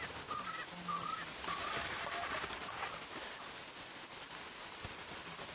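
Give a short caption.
Steady high-pitched chirring of insects in grassland.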